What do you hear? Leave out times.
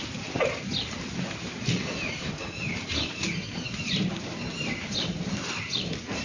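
Small birds chirping over and over: short, high, falling chirps, with a low rustle and a few faint knocks beneath.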